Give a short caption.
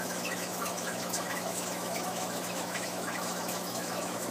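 An aquarium's water circulation, probably from the tank's filter: steady trickling with many small drips and pops over a steady low hum.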